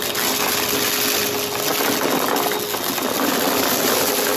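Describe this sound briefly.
Bissell brushroll vacuum cleaner running steadily on a rug, its sound swelling and fading with each push-and-pull stroke.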